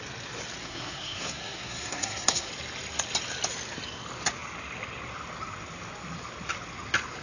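Steady low background rumble with a scattering of sharp clicks, several in the middle and two near the end.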